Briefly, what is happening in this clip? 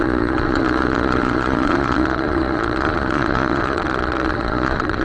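Motorcycle engine running at a steady cruise, with wind rushing over the microphone.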